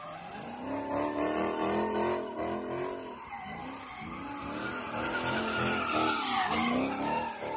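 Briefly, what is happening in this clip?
Dodge Charger doing donuts: the engine revs up and down while the rear tyres spin and skid on the asphalt.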